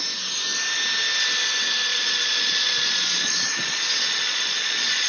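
Handheld angle grinder running steadily with a high whine as its cutting disc trims metal wire mesh along the edge of a wooden door frame.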